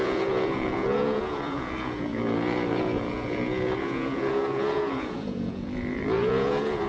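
Grass kart engine running hard, its revs rising and falling with the throttle. It eases off briefly about five and a half seconds in, then climbs again.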